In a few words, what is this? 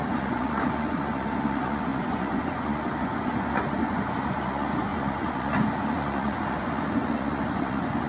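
truck engine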